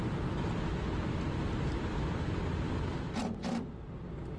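Two brief bursts of a cordless drill driving the mounting screw of a new contactor, about three and a half seconds in, over a steady low rumble.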